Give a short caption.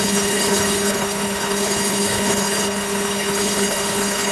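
Steady electrical hum of several fixed tones in the aircraft's radio/intercom audio feed between transmissions.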